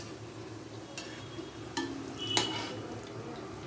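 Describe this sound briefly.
Palm-fruit fritters deep-frying in oil in a steel wok, a steady sizzle over a low hum, broken by about half a dozen sharp clinks of a metal spoon against the wok.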